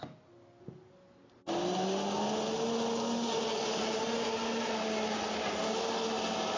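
Electric blender switching on abruptly about one and a half seconds in and running steadily at full speed, a loud whirring with an even motor hum, grinding ginger and garlic. A few light clicks come before it starts.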